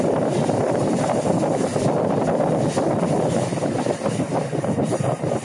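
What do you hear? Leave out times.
Passenger train cars running at speed, heard from an open window: a steady loud rush of wheels on rail and air, with fine rapid clicking.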